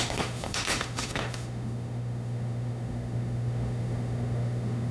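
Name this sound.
packaging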